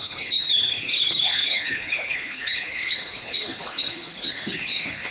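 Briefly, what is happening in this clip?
Several songbirds singing in an early-morning dawn chorus.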